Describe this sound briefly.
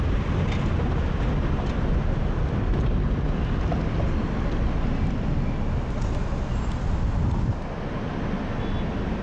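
City street traffic at an intersection: a steady wash of car and engine noise from passing and waiting vehicles.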